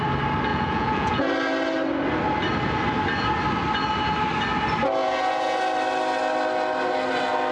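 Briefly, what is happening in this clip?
BNSF freight locomotive's air horn sounding the grade-crossing signal: long, long, short, long, over the crossing's warning bell ringing.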